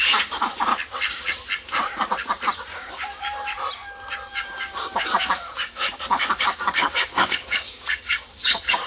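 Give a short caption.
Farmyard poultry calling in a busy run of short clucks and calls.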